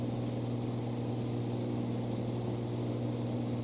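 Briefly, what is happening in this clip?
Cabin drone of a Cirrus SR22's six-cylinder Continental IO-550 engine and propeller at cruise power, about 2400 RPM, held steady while the mixture is leaned to lean of peak.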